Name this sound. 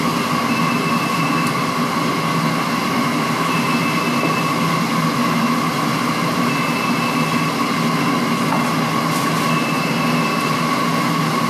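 machinery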